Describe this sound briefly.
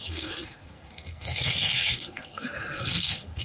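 Kitchen knife slicing along the back of a whole sea bass to free the fillet from the backbone, giving faint scraping, tearing strokes as the blade works through flesh and over the bones.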